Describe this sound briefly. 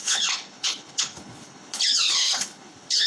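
Amazon parrot squawking: a run of short, sharp calls.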